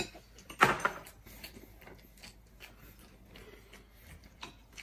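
A loud, wet slurp of rice noodles in sesame-paste broth about a second in, followed by quieter eating noises and small clicks.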